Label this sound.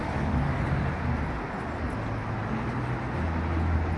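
road traffic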